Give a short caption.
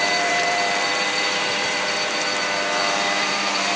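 Electric motor on a homemade tire-to-syngas rig running steadily: a constant machine whine made of several fixed tones over a hiss.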